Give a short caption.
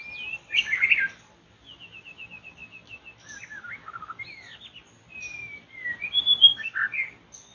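White-rumped shama (murai batu) singing.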